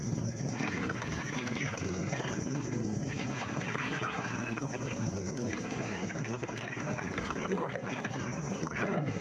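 Strong floodwater current rushing and swirling around people wading chest-deep; a steady, loud rush of water.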